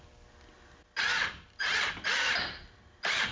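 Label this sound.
cordless drill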